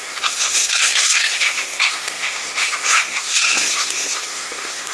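A dog panting and snuffling in soft, irregular bursts, with no barking.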